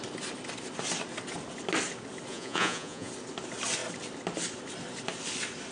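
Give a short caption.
Kitchen handling noises on a stone countertop.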